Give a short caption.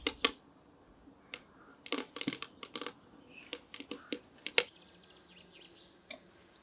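Dry kindling sticks being snapped and fed into a samovar's chimney.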